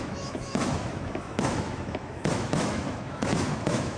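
Aerial firework shells bursting in quick, irregular succession, about ten sharp bangs in four seconds, each trailing off in a low rumbling echo.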